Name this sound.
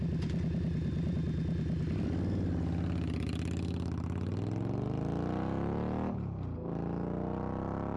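motorcycle exhaust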